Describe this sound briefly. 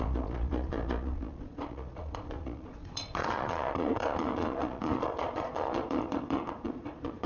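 Dry white chalk crunching as it is bitten and chewed.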